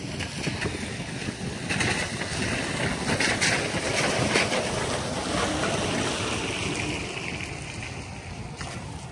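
Wind buffeting the microphone: a rushing noise that swells about one and a half seconds in and eases off near the end.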